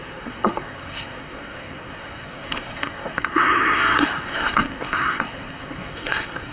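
Handling noises on a plastic fishing kayak: several sharp knocks and clicks, the loudest two about a second into the second half, with a brief rushing noise just before them.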